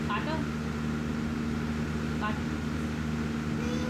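A steady low mechanical hum runs throughout, with a person saying a short word twice, about half a second in and again about two and a half seconds in.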